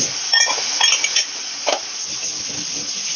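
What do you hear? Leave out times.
Tap water running steadily into a stainless steel sink while dishes are washed and rinsed.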